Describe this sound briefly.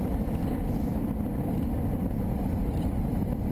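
Delta IV Medium+ (4,2) rocket at liftoff.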